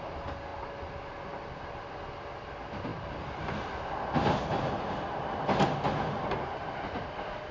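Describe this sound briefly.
Kintetsu 1000 series electric train running, heard from inside the car. The wheels clack over rail joints now and then, often in quick pairs, over a faint whine that rises slowly in pitch.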